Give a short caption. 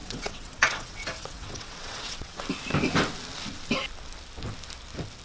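Sweet pumpkin hotteok (filled Korean pancakes) frying in oil on a flat griddle, sizzling steadily. Scattered sharp clicks and scrapes come from the metal press and tongs on the griddle.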